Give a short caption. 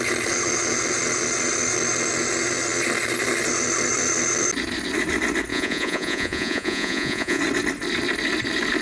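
Homemade analogue noise generator (four oscillators, four clocks, four filters) sounding through its speaker.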